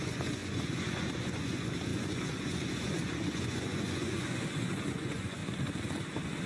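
Hurricane-force wind blowing loud and steady, a dense low rumble with a hiss above it.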